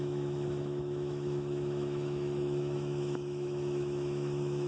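Outboard motor of a small open canoe running steadily at speed: an even engine hum with water rushing along the hull.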